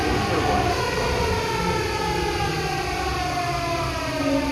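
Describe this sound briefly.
Seibu 6000 series train's Hitachi GTO-thyristor VVVF inverter whining in a steadily falling pitch as the train slows, over the running rumble of wheels on rail.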